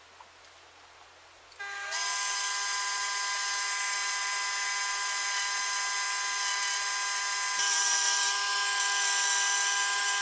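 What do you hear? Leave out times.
A few light clicks.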